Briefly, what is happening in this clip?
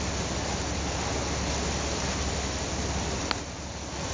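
Steady rushing noise of churning wake water and wind aboard a moving motorboat, with a low steady hum from its engine underneath.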